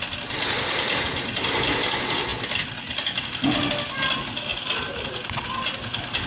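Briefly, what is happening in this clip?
Denon cassette deck's tape transport fast-winding after playback is stopped.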